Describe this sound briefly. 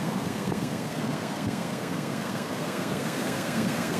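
Heavy surf breaking and washing up the shore in strong wind. Wind buffets the microphone in a steady low rumble that swells and eases with the gusts and the waves.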